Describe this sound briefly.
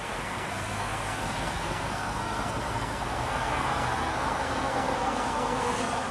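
Diesel engines of CSX F40PH passenger locomotives running as the units pull slowly ahead toward the listener.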